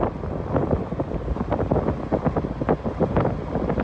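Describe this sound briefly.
Strong wind buffeting the microphone: a loud, irregular rumble with rapid fluttering gusts.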